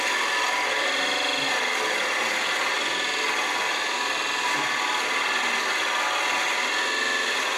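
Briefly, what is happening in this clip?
Wood lathe spinning at about 1,400 rpm while a 1¾-inch Forstner bit, fed from the tailstock quill, bores into the wood blank. It makes a steady cutting rasp over an even motor hum.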